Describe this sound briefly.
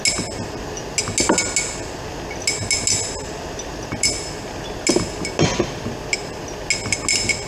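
Glass conical flask clinking in irregular clusters of sharp little taps as it is swirled under the burette during a titration, mixing the dripping acid into the indicator solution.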